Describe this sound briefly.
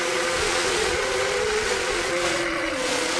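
Four-inch FPV quadcopter's 1603 2800KV brushless motors whining in flight: two close tones that waver and dip in pitch, over a hiss of prop wash.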